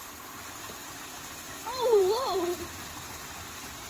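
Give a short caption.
Water from a backyard rock waterfall pouring steadily over the stones.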